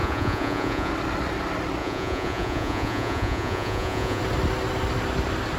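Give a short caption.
Scania P280 truck's five-cylinder diesel engine idling steadily.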